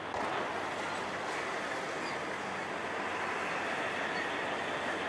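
Demolition machinery: a single sharp bang about a third of a second in, then the steady running of the wrecking-ball crawler crane with a constant rumble.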